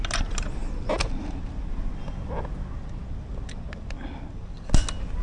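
A single sharp shot from a multi-pump pneumatic bullpup air rifle about four and a half seconds in, preceded by a few light clicks and rustles of handling.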